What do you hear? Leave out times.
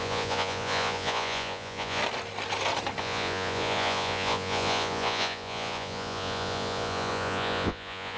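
Numatic Henry International vacuum cleaner running steadily with a constant hum.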